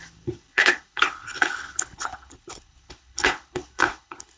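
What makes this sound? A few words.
slime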